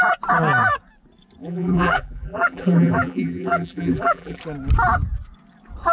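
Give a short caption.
Canada goose calls blown by hand in a rapid, loud run of honks and clucks, pausing only briefly a few times, to work a flock in toward the decoys.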